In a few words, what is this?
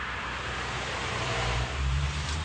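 vehicle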